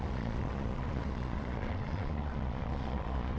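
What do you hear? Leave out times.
Steady wind buffeting on the microphone with tyre rumble over loose gravel, from a camera on a bicycle being ridden along a dirt road.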